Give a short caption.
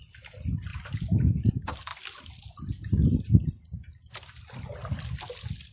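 Sea water sloshing and lapping against the hull of a small fishing boat, in irregular surges.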